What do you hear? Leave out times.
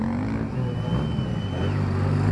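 Off-road enduro motorcycles riding past close by one after another, their engines revving up and down as the throttle opens and closes.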